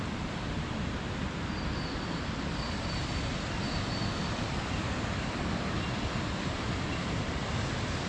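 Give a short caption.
Waterfall rushing, a steady even noise of running water.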